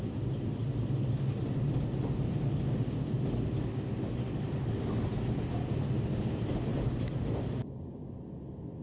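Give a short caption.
KiHa 40 diesel railcar running, heard from inside the passenger car: a steady low engine hum with rail and running noise.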